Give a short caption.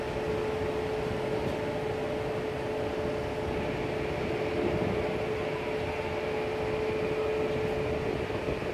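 A steady machine hum holding one pitch over a rough rushing noise.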